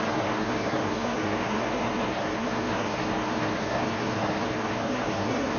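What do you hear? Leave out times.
Steady, loud rush of a river in flood, with a faint steady low hum coming and going underneath.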